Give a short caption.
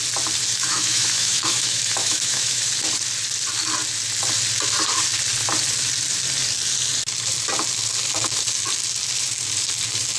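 Cut cluster beans stir-frying in hot oil in a nonstick pan.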